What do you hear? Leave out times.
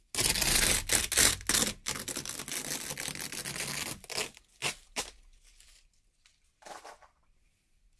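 Velcro hook-and-loop strips being peeled apart in a series of tearing rips with pauses between.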